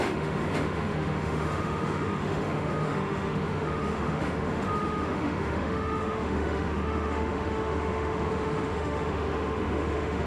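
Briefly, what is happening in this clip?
Heavy diesel engines of an asphalt paver and a dump truck running steadily as the truck's raised bed feeds asphalt into the paver.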